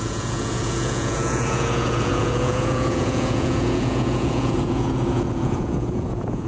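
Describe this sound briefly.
Modified ATV engine in a tractor-pull run.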